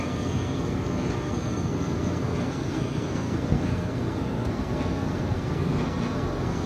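Sightseeing boat's engine running steadily: an even low rumble with a faint high whine that wavers slightly in pitch.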